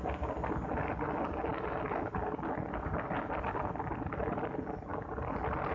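Wind buffeting the microphone of a moving motorbike, a steady rough rumble, with the bike's engine and road noise running beneath it.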